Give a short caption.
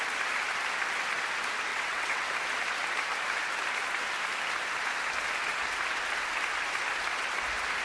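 Large concert-hall audience applauding steadily.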